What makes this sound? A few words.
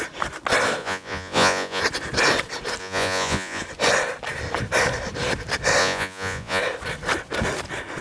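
breathing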